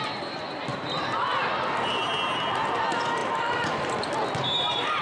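Busy volleyball tournament hall: many overlapping voices of players and spectators calling out, with sharp volleyball hits and bounces from the rally and neighbouring courts, and a few short high squeaks or whistles.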